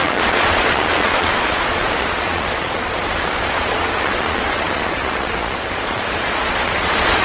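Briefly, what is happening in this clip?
Ocean surf washing onto the shore.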